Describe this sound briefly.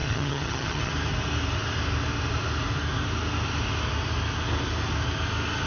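Steady machine drone: a low hum under a broad hiss, unchanging throughout.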